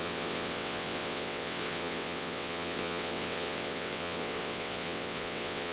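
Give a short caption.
River water rushing over rock ledges and small falls, a steady hiss.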